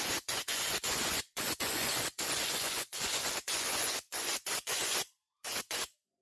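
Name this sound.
air blow gun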